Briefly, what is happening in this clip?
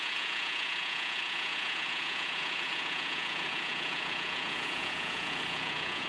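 Engine running at a steady idle, unchanging throughout.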